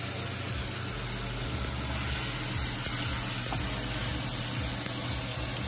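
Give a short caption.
Seasoned shrimp sizzling in olive oil in a skillet over medium-high heat, lightly sautéed and stirred with a wooden spatula that clicks against the pan now and then.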